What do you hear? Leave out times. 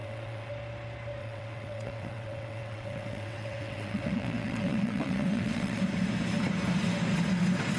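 Chizu Express HOT3500-series diesel railcar.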